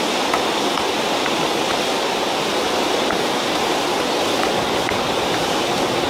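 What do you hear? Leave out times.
River snails boiling hard in water in a clay pot over a wood fire: steady bubbling and hissing.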